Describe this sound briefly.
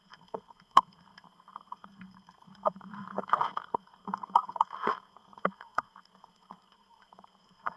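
Seawater lapping and splashing against a camera at the sea surface, in irregular bursts with scattered sharp clicks.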